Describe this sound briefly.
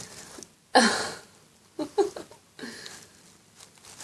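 Straw bedding rustling and crackling in several short bursts.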